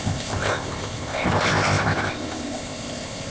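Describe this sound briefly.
Komatsu hydraulic excavator's diesel engine running steadily while its bucket pushes through scrub.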